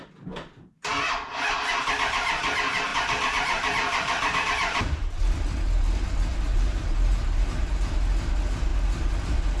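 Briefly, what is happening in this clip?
Dodge Power Ram 250 pickup's engine being started.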